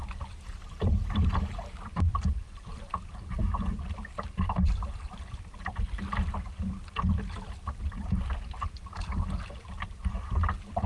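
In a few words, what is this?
kayak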